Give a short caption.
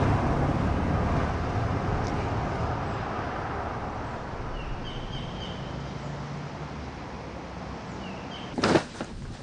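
Road traffic noise.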